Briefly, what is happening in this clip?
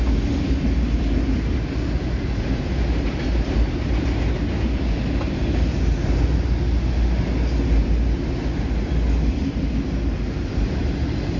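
Autorack freight cars rolling past: a steady, heavy rumble of steel wheels on rail, with a thin, high-pitched wheel squeal coming and going.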